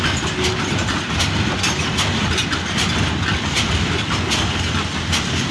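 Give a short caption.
HO scale model trains running on the layout's track, a steady running rush with rapid clicking of the wheels over the rail joints.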